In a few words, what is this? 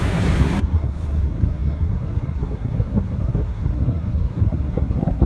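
car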